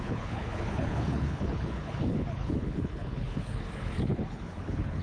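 Steady low rumble with indistinct voices of people talking over it.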